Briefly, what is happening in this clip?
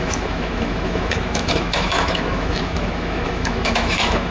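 Eating sounds: a metal spoon clicking and scraping against foil cups while scooping grilled balut, and mouth clicks from chewing, heard as scattered sharp clicks over a faint steady hum.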